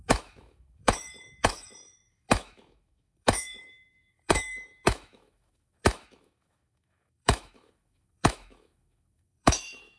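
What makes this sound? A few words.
pistol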